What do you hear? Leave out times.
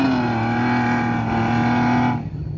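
A 4x4 trials buggy's engine revving hard, held high and near steady with small wavers as it works through mud.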